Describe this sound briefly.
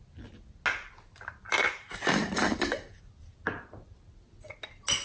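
Handling sounds of plastic clay piping tubes.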